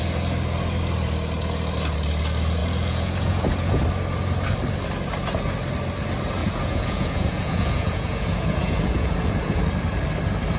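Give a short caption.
Old red farm tractor's engine running steadily as it tows a wooden hay wagon.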